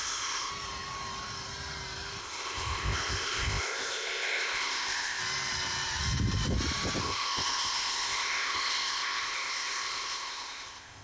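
DeWalt cordless drill running steadily while cleaning an Alpha sterndrive's metal housing. Its whine wavers slightly as it loads. A few louder rough bursts come about five and a half to six and a half seconds in, and the drill stops near the end.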